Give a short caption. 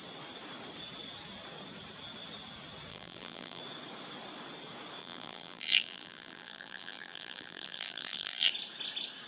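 Dense insect chorus, a steady high-pitched trill.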